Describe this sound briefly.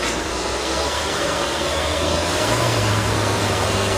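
Jeep Wrangler JL engine running at low speed over an off-road trail, a steady low drone.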